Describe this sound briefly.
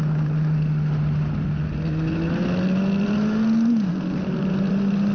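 Motorcycle engine heard on board while riding, over a steady rush of wind.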